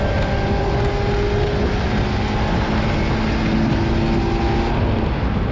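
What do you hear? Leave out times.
Race car engine running hard under dense road and wind noise, its pitch holding or creeping upward.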